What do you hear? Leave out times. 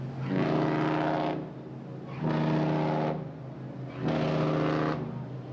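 Cruise ship Majesty of the Seas' horn sounding a series of short blasts.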